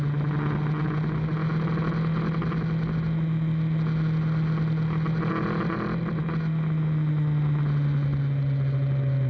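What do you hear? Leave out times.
2003 Kawasaki Z1000's inline-four engine running under way, heard from on the bike.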